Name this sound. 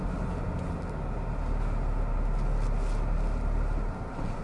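pickup truck engine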